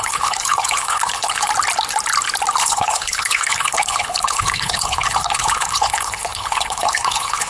Differdange, Luxembourg - Waterstream
A small waterstream in an underground mine tunnel.